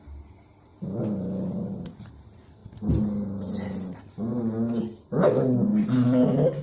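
Barbet dog growling in play: four low growls, the last the longest and loudest.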